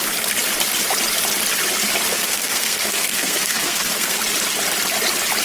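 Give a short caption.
Small mountain stream running over rocks and a low cascade: a steady rush and trickle of water that slowly grows quieter.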